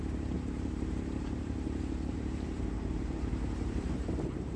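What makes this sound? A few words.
ship horn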